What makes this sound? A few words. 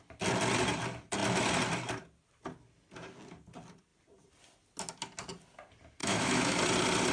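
serger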